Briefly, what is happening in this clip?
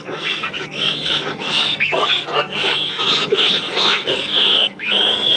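A large swarm of rats squeaking all at once: a dense, continuous chorus of short, high squeals with quick scrabbling clicks mixed in.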